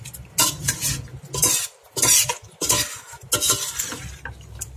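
A metal spoon stirring and scraping through thick chicken masala in a stainless steel pot, with a rough scrape against the pot about once a second.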